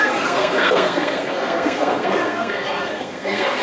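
Background chatter of many voices in a busy restaurant, with a short laugh at the start.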